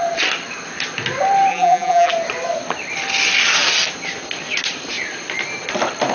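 Micropore surgical tape being pulled off its roll and cut into strips, with a ripping pull lasting about a second midway and a few small clicks. A bull terrier puppy gives two short steady whines, one at the start and one about one and a half seconds in.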